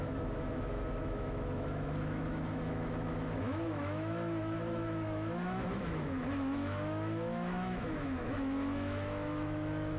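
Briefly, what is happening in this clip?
Porsche 911 Group 4 race car's air-cooled flat-six engine at full throttle, heard from inside the stripped cabin. It holds high revs, and its pitch drops and climbs back several times at gear changes and corners.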